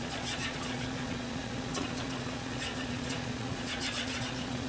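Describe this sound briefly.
Steady hum of a kitchen fan, with short bursts of crackling sizzle from fish grilling under a cooker's grill.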